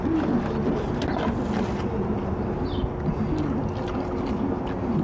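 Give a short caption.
Two people eating hot dogs and buns as fast as they can: chewing, mouth noises and handling of soggy buns.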